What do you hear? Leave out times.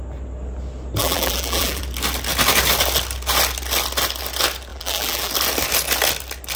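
Clear plastic bag holding small plastic toy kitchen pieces, crinkling as it is handled.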